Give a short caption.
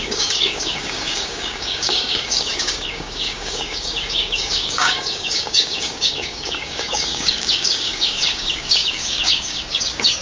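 Small birds chirping busily in quick, high bursts.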